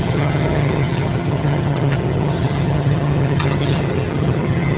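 A spatula turning marinated mutton and onions in a non-stick kadai, with a few sharp knocks and scrapes against the pan, over a steady low hum.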